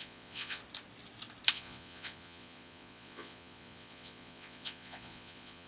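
Boiled lobster tail shell cracking and crackling as it is pulled apart by hand: scattered sharp clicks, loudest around one and a half seconds in, growing sparser toward the end.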